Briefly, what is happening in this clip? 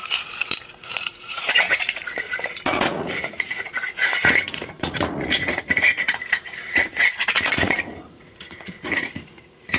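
Pliers gripping and twisting a corroded rod on a mud-encrusted brass lamp part: grating metal-on-metal scraping and clinks in two long stretches.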